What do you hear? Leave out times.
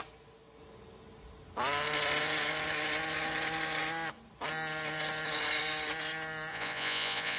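Pneumatic reciprocating air saw cutting away the outer part of a badly rusted brake dust shield, with the steady hiss of its air exhaust.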